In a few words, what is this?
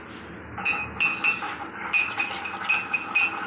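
cooking pot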